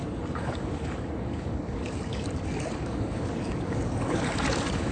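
Soft water splashes and sloshing around a hand-carved log dugout kayak as it is paddled, with a few faint paddle strokes over a steady rush of wind on the microphone.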